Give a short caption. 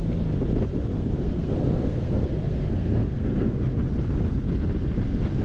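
Motorcycle engine running under heavy wind buffeting on the microphone.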